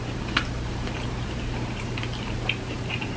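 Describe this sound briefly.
A person chewing food quietly, with a few faint mouth clicks, over a faint steady hum.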